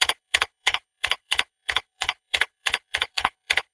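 Computer keyboard typing in an even rhythm of about three keystrokes a second, each stroke a quick double click, stopping shortly before the end.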